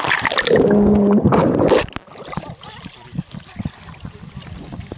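Sea water splashing and churning over an action camera held at the waterline, with a short low hum about a second in. About two seconds in it turns suddenly muffled and much quieter, leaving low sloshing and soft thuds.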